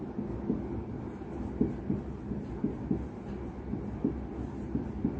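Marker pen writing on a whiteboard: faint, short squeaks and scratches of the tip at each stroke, coming irregularly.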